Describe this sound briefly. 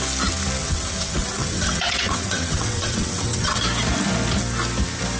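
Chopped bitter gourd (karela) shallow-frying in hot oil in a steel pot, sizzling steadily as it is fried toward light brown. A metal spoon stirs it, with a few sharp clicks and scrapes against the pot.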